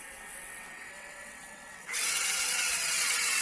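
Small electric gear motors of a 1/14-scale Jamara RC Liebherr excavator whining as its upper body slews round on the Huina rotation motor. About one and a half seconds in, a much louder, higher motor whine starts and holds steady.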